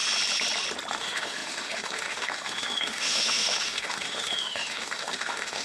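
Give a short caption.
Steady running water trickling into a shallow pool.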